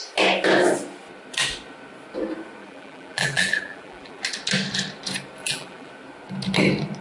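Metal clicks, clinks and knocks of an angle grinder's disc being swapped by hand: a cutting disc lifted off the spindle, a flap sanding disc set in its place, and pliers turning the flange nut. A dozen or so short, sharp sounds, irregularly spaced.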